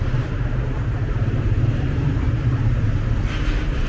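City street ambience: a steady low rumble of road traffic, with a brief hiss near the end.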